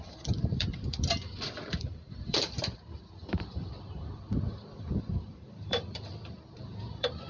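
Scattered light clicks and knocks from circuit boards and cables being handled inside an open amplifier chassis, a few louder knocks among them, over a faint low rumble.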